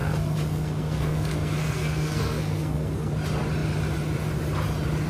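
An engine running steadily, a constant low hum with no change in speed.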